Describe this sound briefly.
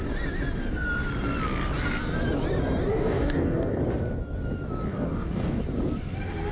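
Stark Varg electric motocross bike riding on a dirt track.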